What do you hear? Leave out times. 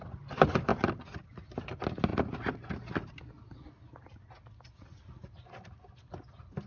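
Plastic air filter box lid and panel air filter being handled and seated in a car's engine bay: a run of irregular plastic knocks, clicks and rattles.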